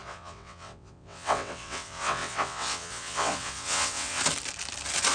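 Plastic packaging crinkling and rustling as it is handled. At first there are scattered crackles, which become a dense, continuous crinkle from about halfway through, loudest near the end.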